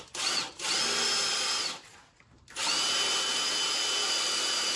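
Cordless impact driver with a drill bit boring a hole into the van's steel frame rail: a couple of short bursts, a run of about a second, a brief stop, then a steady run of about three seconds with a held whine.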